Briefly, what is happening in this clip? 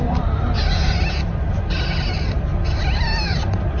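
Newborn kittens mewing.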